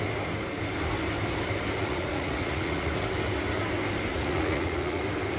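Steady low humming and rumbling background noise with a faint thin high whine, unchanging throughout; the pour of yeast into the flour makes no distinct sound of its own.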